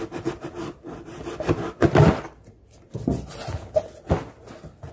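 Serrated knife cutting open a shipping box: a run of short scraping, rasping strokes, one loud sharp scrape about two seconds in.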